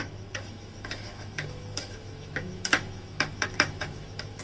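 Small metal spoon clinking and scraping against a miniature bowl while stirring yogurt: a dozen or so light, irregularly spaced clicks.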